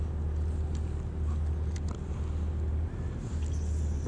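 Steady low rumble of a party boat's engine running, with a few faint clicks over it.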